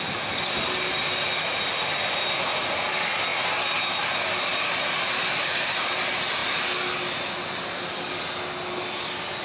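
A Boeing 787-8's twin jet engines at taxi power as the airliner turns and rolls past: a steady high whine over a rushing hiss. It grows louder about halfway through and eases off toward the end.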